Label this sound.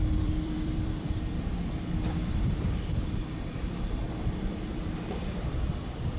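vehicle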